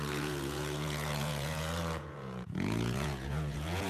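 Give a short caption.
Pit bike engine revving up and down over and over as the bike is ridden hard along a snowy trail, with a steady low drone underneath.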